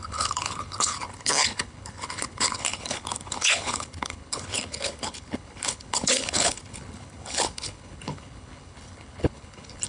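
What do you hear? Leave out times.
Hands working slime in a glass tray.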